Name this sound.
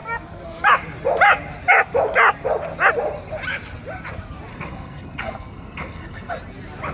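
dog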